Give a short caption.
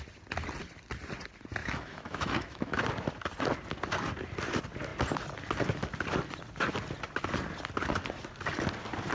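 Footsteps in snow, a steady run of short crunches from people walking on a snow-covered trail.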